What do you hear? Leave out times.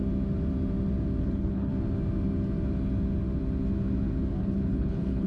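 Jet engine and airflow noise heard inside the cabin of a Boeing 757-200.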